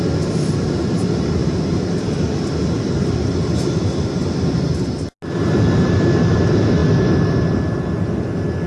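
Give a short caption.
Steady cabin noise of an airliner in flight, heard through the cabin.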